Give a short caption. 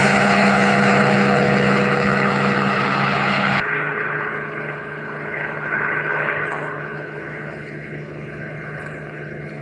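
Unmanned ultralight trike's engine and propeller running at full power, growing louder as the aircraft comes close.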